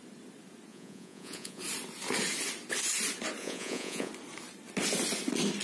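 Tissue paper and thin plastic shoe wrapping rustling and crinkling as a pair of running shoes is handled in an open cardboard shoebox and lifted out, with a few sharp knocks against the box. It starts about one and a half seconds in, after a moment of quiet.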